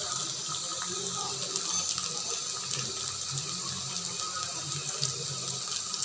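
Urad dal fritters deep-frying in oil in a karahi over low heat, sizzling steadily: a continuous hiss with fine crackles.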